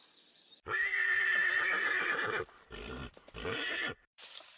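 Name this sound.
animals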